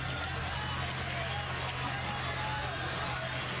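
Ballpark crowd murmur with faint distant voices, over a steady low hum.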